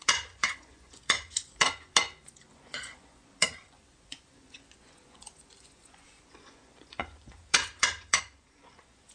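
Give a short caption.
Eating sounds: a metal fork clinking and scraping on a plate, with chewing of smoked catfish stew and rice. The clinks come irregularly, some in quick clusters.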